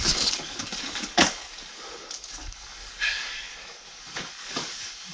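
Scattered scrapes and knocks of a caver clambering and crawling over limestone boulders, with one sharper knock a little under one and a half seconds in.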